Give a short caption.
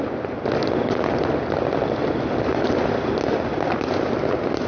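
Aerial fireworks going off in quick succession: a dense, irregular run of bangs and crackles over a continuous rumble.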